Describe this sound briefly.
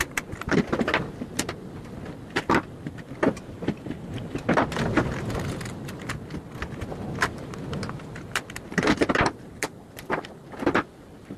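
Scattered small metallic clicks and taps with light rustling: a screwdriver working the brass terminal screws of wall sockets, and insulated wire being bent and pushed into the terminals.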